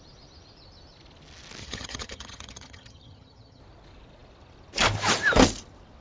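An arrow shot from a bow, whooshing through the air in a loud rush a little over four seconds in, after a softer rush about a second in. Applause breaks out just before the end.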